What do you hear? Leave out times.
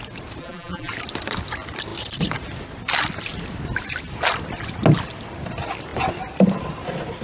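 Kayak paddling: water splashing and dripping off the paddle blade, with scattered short knocks around the boat.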